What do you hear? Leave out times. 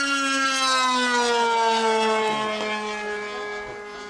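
Small engine of an R/C model airplane in flight, running at high revs with a steady whine that swells and fades and drifts in pitch as the plane circles.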